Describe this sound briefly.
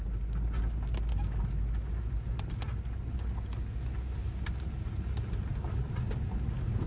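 Inside an Audi sedan driving slowly over a rough gravel road: a steady low rumble of tyres and suspension, with frequent small clicks and knocks from stones under the wheels.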